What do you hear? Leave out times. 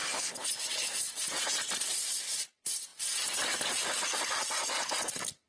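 Aerosol air duster spraying in two long hissing blasts with a short break between them, blowing years of dust out of an oscilloscope's circuit board.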